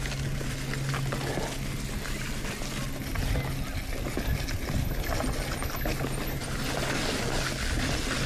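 Mountain bike rolling downhill over a leafy dirt trail: tyres crunching over leaves and roots, and the chain and bike parts rattling and clinking over the bumps, under a steady low hum.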